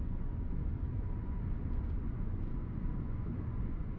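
Car driving on the road: a steady, low road-and-engine rumble.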